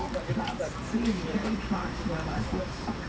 berlin, bürknerstraße: fassadenarbeiten - the city, the country & me: facade works
arbeiter auf gerüst hören radio
workers on scaffold listen to the radio
the city, the country & me: april 7, 2009
Berlin, Germany, 14 April